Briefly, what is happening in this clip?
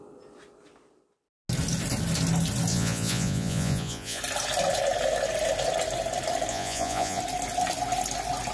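Water running from a PUR faucet-mount filter into a drinking glass in a stainless steel sink.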